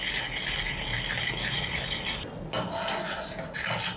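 A spoon stirring and scraping in a pot as ground poppy-seed paste is mixed into jaggery syrup for payasam. The scraping stops about halfway through, followed by two knocks of the spoon against the pot.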